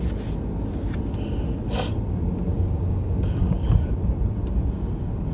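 Small car's engine and tyre noise heard from inside the cabin while driving, a steady low rumble, with a short breath sound about one and a half seconds in.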